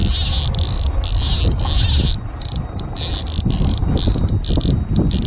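Fly reel's click drag buzzing in many short, uneven bursts as line moves through it under the pull of a hooked hogfish. A steady low rumble of wind on the microphone runs underneath.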